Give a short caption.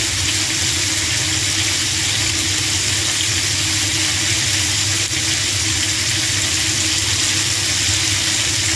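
Pieces of grouper (lapu-lapu) head frying in oil in a nonstick pan: a steady sizzling hiss.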